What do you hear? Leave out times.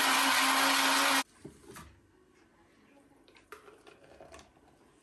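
Countertop jug blender switched on.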